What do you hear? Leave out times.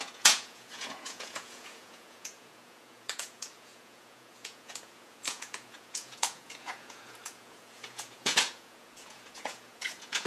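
Plastic DVD case being forced open past its sealing sticker: irregular sharp plastic clicks, snaps and crackles.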